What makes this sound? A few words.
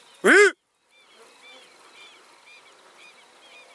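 bird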